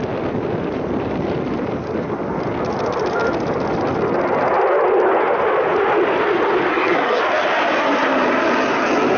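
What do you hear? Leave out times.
Jet noise from a Mitsubishi F-2 fighter's single F110 turbofan as it flies display maneuvers overhead, loud and continuous, with a sweeping, phasing whoosh as it passes and slow swells and dips in level.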